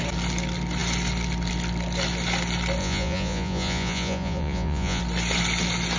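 Disposable plastic gloves crinkling softly as hands pull apart a slice of banana bread, over a steady low hum.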